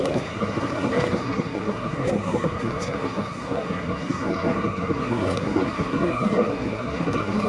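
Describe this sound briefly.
Cabin noise of a Thunderbird limited-express electric train running at high speed. The wheels on the rails make a steady rumble under a constant hum, with frequent small clicks and knocks.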